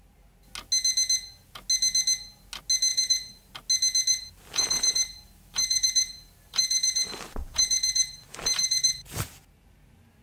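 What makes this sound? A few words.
alarm clock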